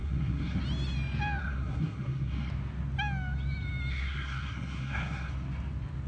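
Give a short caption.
Young calico stray kitten meowing over and over, crying with hunger.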